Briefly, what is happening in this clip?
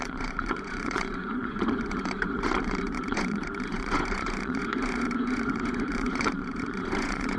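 Mountain bike being ridden along a trail: a steady riding noise with many small clicks and knocks throughout.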